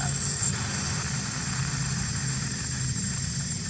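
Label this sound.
bleed screw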